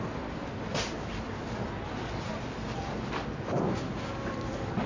L'Aquila, Piazza d'Armi - 2017-05-22 02-Mercato pzza d'Armi
Area adibita a mercato giornaliero dopo il terremoto del 2009. In precedenza era un’area militare adibita ad esercitazioni per automezzi militari.